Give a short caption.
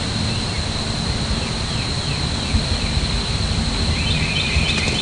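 Spring woodland ambience: songbirds sing quick series of descending notes several times over a steady high insect drone, with a low wind rumble underneath.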